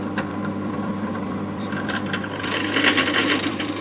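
Drill press running with an adjustable circle cutter boring a 65 mm hole in a wooden board. A steady motor hum starts suddenly, with the cutter scraping through the wood, and the scraping grows harsher in the last second or so as the cutter bites deeper.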